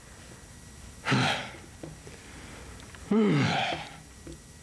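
A man groaning twice with effort, short vocal strains, the second groan falling in pitch as it trails off.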